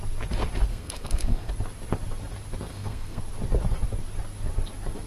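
Bengal kittens scampering and pouncing on a bedspread: irregular soft thumps and pattering of paws, with scratchy rustles on the fabric about half a second in.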